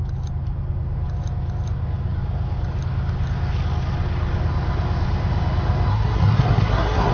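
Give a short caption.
Approaching diesel freight locomotives: a low engine drone that grows steadily louder as they near, with a few faint sharp clicks.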